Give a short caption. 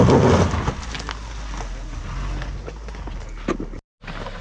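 Off-road 4x4 engine running at low speed as the vehicle crawls over a rocky obstacle, with indistinct voices.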